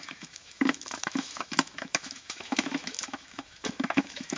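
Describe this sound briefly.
Live fish flapping on bare earth, tangled in a cast net, make a fast, irregular patter of slaps and thumps.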